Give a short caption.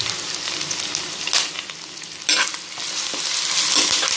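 Ginger, garlic, green chillies and curry leaves sizzling in hot coconut oil in an earthenware pot as a spoon stirs them, with a few sharp knocks and scrapes of the spoon against the pot.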